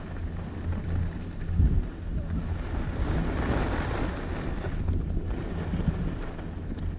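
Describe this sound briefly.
Skis hissing and scraping over groomed snow during a downhill run, with wind rushing over the microphone.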